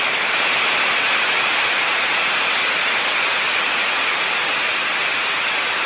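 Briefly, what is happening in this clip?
Jet engine running steadily on a test stand: an even rushing noise with no change in pitch or level.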